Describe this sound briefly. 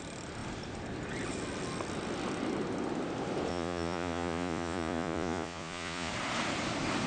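Shimano Stella spinning reel ticking steadily as it is worked against a hooked fish, with surf washing in behind.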